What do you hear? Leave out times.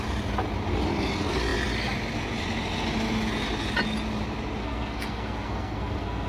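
Truck-mounted borewell drilling rig running, with sharp metal clanks now and then.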